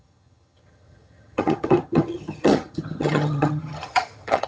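Washi tape rolls clattering in a clear plastic organizer as it is handled: a run of knocks and rattles starting about one and a half seconds in and lasting about three seconds, with a short low drone in the middle.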